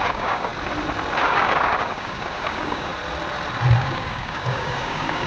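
Small motorcycle riding along a rough gravel road: the engine runs under a steady rushing hiss of wind and tyres on loose gravel, with a short low thump about three and a half seconds in as it goes over a bump.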